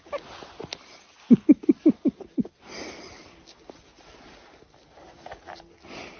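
Rustling and scuffing of a small puppy squirming while being stroked on a lap. About one and a half seconds in comes the loudest sound: a quick run of about seven short voiced pulses, each falling in pitch.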